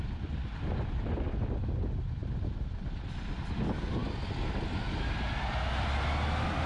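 MAN TGA 40.400 truck's six-cylinder diesel engine running at standstill, picking up revs in the second half with a slowly rising whine.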